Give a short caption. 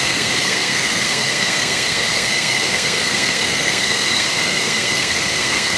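F-15SG fighter's jet turbines running steadily on the ground: a loud, constant high whine over a dense rushing hiss.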